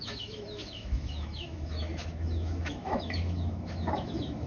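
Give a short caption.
Chickens clucking, with many quick high chirps.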